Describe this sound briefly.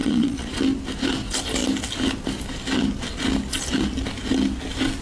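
Hard ice pieces being chewed and crunched in the mouth, close up: a steady, dense run of cracks and crackles with a regular chewing rhythm.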